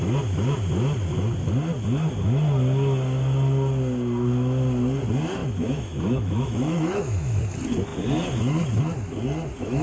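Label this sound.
jet ski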